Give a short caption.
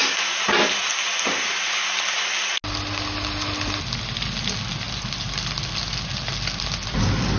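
Panko-breaded salmon shallow-frying in oil in a frying pan: a steady sizzle with scattered sharp pops and crackles.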